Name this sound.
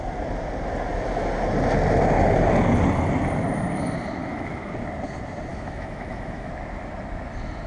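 vehicle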